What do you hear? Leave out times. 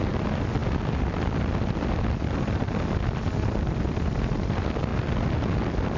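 Quadcopter drone's motors and propellers running, heard from the drone-mounted camera, mostly buried under heavy wind rush on the microphone.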